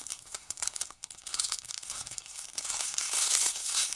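Crinkly plastic packaging being handled and crumpled, a continuous crackle of many small clicks that grows louder near the end.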